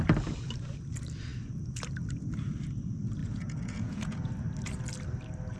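Sit-on-top kayak on calm water: a splash and a sharp knock against the hull near the start, then a steady low rush of water and wind with a few light clicks and taps of handled gear.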